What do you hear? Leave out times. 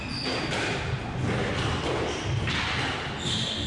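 Squash rally in a walled court.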